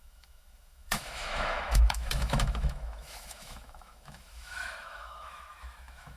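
A single hunting-rifle shot about half a second in: one sharp crack, then echoes rolling on for about two seconds with a few further sharp reports.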